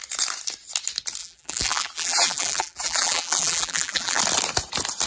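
Foil wrapper of an Upper Deck hockey card pack being torn open and crinkled by hand: a run of irregular crackling tears, with a sharp snap about one and a half seconds in and the loudest crinkling in the middle.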